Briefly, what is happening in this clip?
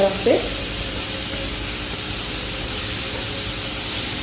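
Chopped onions frying in hot oil in a nonstick kadhai: a steady sizzling hiss.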